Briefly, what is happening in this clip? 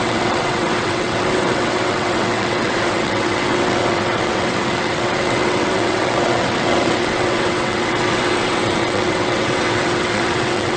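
Woodturning lathe running steadily with a cloth buffing mop on its spindle, a wooden platter held against it to buff with white compound: a steady hum and whirr.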